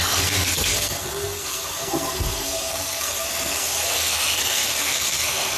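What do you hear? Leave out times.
Water running from a bathtub spout and splashing over a hand.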